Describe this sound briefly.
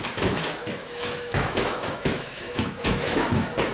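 Two people doing repeated burpees on a rubber floor mat: a continuous run of thuds and slaps as hands and feet land and jump back.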